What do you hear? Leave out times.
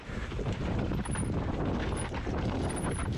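Enduro mountain bike descending a rocky dirt trail at speed: tyres running over dirt and stones with constant clatter and rattling of the bike from the rough ground.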